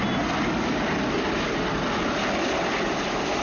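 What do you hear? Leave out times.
Jet airliner engines during landings.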